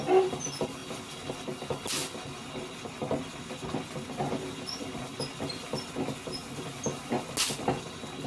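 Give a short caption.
Hand-cranked Wimshurst machine, over 100 years old, rattling and clicking steadily as its disc is turned.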